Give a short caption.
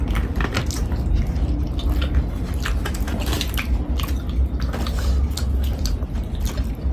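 Two people chewing mouthfuls of chole bhature, deep-fried bhatura bread and spiced chickpea curry, close to the microphone, with many small wet mouth clicks and bites. A steady low hum runs underneath.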